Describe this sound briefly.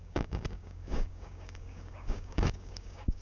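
About six sharp, irregular knocks and crunches right at a cat-mounted camera as the cat moves its head through crusted snow and dry grass.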